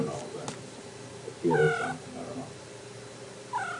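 Domestic cat meowing: a loud meow about two seconds in, then a short, rising meow near the end.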